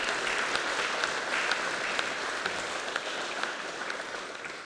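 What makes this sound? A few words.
audience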